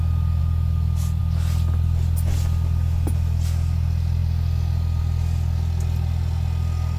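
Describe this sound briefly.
A steady low hum.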